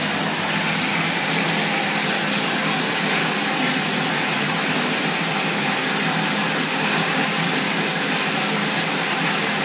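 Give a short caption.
Steady rush of circulating water in a large freshwater aquarium, from its filter flow, with a faint low hum underneath.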